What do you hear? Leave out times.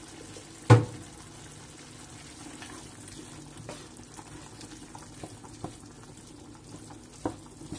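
Ground meat and onions sizzling quietly in a frying pan as a wooden spoon stirs them, with occasional sharp knocks and scrapes of the spoon against the pan.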